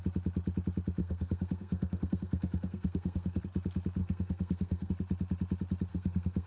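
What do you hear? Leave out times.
Kawasaki W175's air-cooled single-cylinder four-stroke idling through an aftermarket Rockvan exhaust with an even, steady beat.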